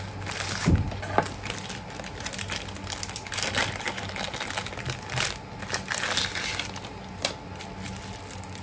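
Plastic wrapping around a pair of sunglasses crinkling and rustling as it is handled and unwrapped by hand, with a soft knock about half a second in.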